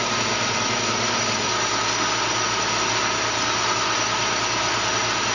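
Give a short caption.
Metal lathe running steadily, motor and gearing giving an even whine with a thin high tone above it as the three-jaw chuck spins a small steel pin.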